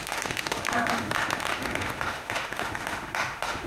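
Audience applauding with scattered, irregular handclaps from a small crowd, as the performers bow.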